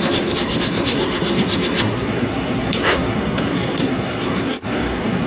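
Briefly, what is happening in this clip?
A small file scraping the worn contacts of an antique Cutler-Hammer lantern switch to smooth them.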